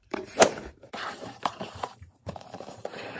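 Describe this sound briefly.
A ribbon being untied and slipped off a black cardboard gift box, and the box being handled open: rustling and crinkling of ribbon and card with small clicks, starting after a short pause.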